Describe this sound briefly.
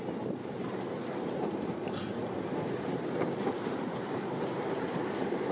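Tram running along its rails, heard from on board: a steady running noise of wheels and motors.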